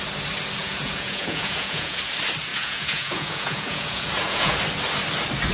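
Steady faint hiss of vegetables frying in a pan on a gas hob, with a few faint knocks of kitchen work.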